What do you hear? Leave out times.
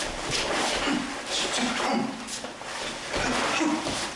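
Karate shadow boxing in bursts of combinations with short pauses between: forceful exhaled breaths and grunts on the strikes, sharp snaps and slaps, and bare feet thudding and shuffling on a wooden floor.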